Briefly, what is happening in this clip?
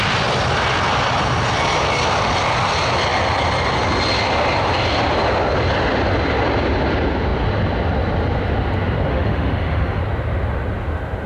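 Boeing 757-200F freighter's twin turbofan engines spooling up to takeoff thrust.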